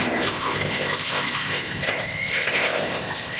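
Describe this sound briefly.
A Kobelco excavator's bucket is breaking down a concrete and brick building. There is continuous crunching and cracking as the walls and slab give way and rubble falls, over a steady, slightly wavering high whine.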